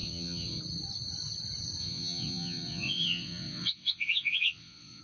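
Kutilang emas (a bulbul) singing a quick, loud burst of about eight short notes about three and a half seconds in, with a few faint chirps just before. Under it runs a steady high insect drone.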